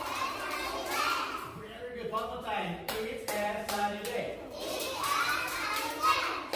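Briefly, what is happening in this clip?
A group of young children's voices calling out together, mixed with scattered hand claps.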